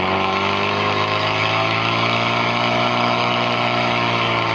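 Portable fire pump's engine running at full throttle, holding steady high revs as it pumps water to the hose lines.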